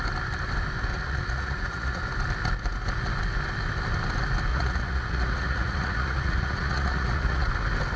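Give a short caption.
Motorcycle riding at a steady easy pace: the engine running under a constant rumble of wind on the bike-mounted camera's microphone.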